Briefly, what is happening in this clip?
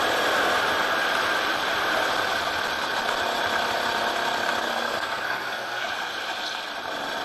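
Rental go-kart engine running under throttle, heard from onboard the kart.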